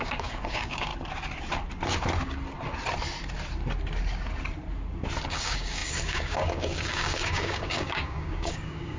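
Cardboard packaging being handled: rustling and scraping with scattered knocks and clicks as a corded mouse and its cable are worked out of the box insert.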